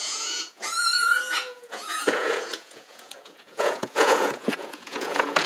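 A pet animal making a run of short, irregular noisy sounds close to the microphone, with a brief higher-pitched call about half a second in.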